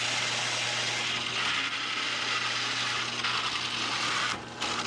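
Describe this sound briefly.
Benchtop drill press driving a 71 mm hole saw through a wooden hive-top lid: a steady, loud rasping cut over the motor's hum.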